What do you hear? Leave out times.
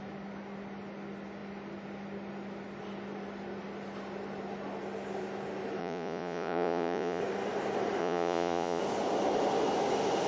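Kintetsu limited express train running through an underground station without stopping.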